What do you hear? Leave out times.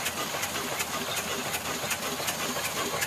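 Old 18 HP black Desi diesel engine running steadily with an even exhaust beat, driving a mini flour mill by flat belt.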